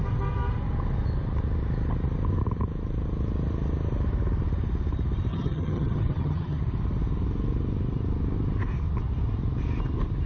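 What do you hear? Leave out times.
Road vehicle noise: a steady low rumble.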